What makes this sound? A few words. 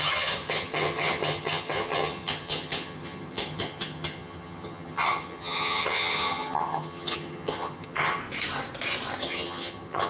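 sieve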